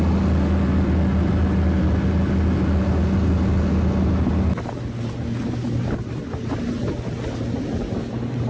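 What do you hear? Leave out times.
Motorboat engine running loud and steady.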